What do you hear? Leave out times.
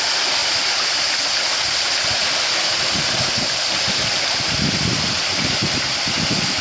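River rushing over rocks through small rapids: a steady hissing wash of water.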